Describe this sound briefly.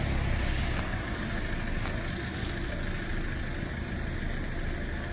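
Steady low rumble of car engines idling in a stopped traffic queue, with a few faint clicks.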